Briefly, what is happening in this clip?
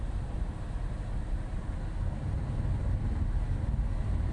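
Steady road and engine rumble heard inside a moving bus, heaviest in the low end.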